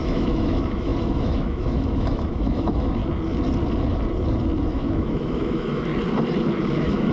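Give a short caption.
A vehicle engine running steadily under wind noise on the microphone.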